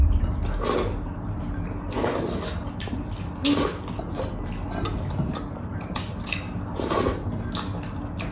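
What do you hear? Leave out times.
Close-up wet eating sounds.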